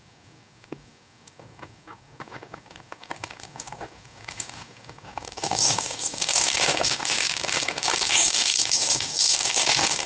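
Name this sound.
cellophane wrap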